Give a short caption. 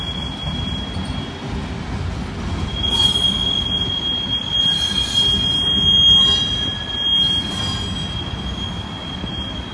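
CN freight train's gondola cars rolling past.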